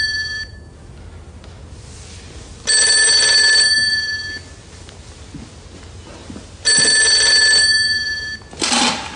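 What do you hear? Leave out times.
Old desk telephone ringing.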